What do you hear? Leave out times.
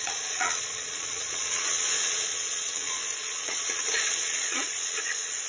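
Onions, potato pieces and spice masala sizzling in hot oil in a metal pot, stirred with a spatula that scrapes the pot now and then. This is the masala being fried after the onions have browned.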